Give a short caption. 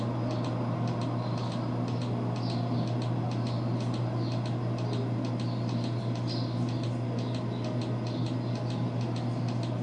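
Steady low electrical hum with faint, regular ticking over it.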